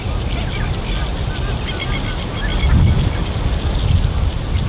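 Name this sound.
stilt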